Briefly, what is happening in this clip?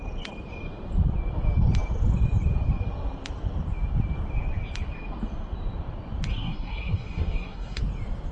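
Outdoor ambience.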